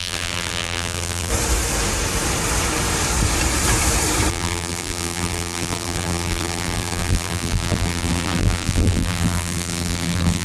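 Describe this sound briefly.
Steam locomotive pulling away with a loud hiss of steam from its open cylinder drain cocks over low exhaust beats.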